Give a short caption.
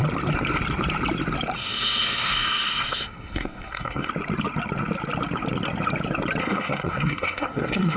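Scuba regulator breathing underwater. Four short hissing inhalations through the demand valve alternate with longer gurgling rushes of exhaled bubbles.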